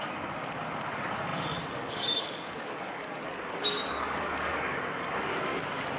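Egg dosa sizzling on a hot flat griddle, a steady crackling hiss, with a few short high chirps over it.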